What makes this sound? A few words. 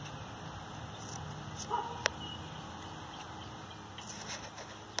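hair clippers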